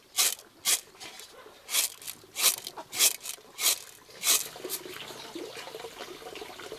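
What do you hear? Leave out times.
Dried rice grain being scooped and swept by hand on a sheet.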